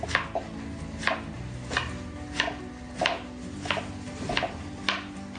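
Chef's knife chopping diced potato on a cutting board: about ten sharp knocks of the blade on the board at an even pace, about one and a half a second.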